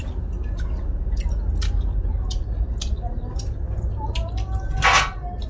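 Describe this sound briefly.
Close-up eating sounds from hand-eating a mackerel curry: wet chewing and frequent small lip-smacking clicks.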